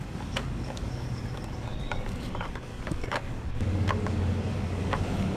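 Irregular sharp plastic clicks and knocks as a fish-finder transducer and its mounting bracket are handled and fitted against the boat's fiberglass transom, with a low steady hum underneath.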